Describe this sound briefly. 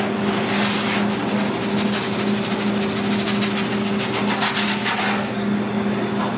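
Steady mechanical hum and rushing noise of commercial pizza-kitchen equipment, with scattered clatter.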